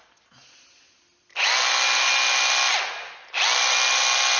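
Repaired Milwaukee cordless brushless SDS drill run twice with short trigger pulls: each time the motor whines up to speed, holds a steady pitch for about a second and a half, then winds down. The drill now runs, which shows the repair worked.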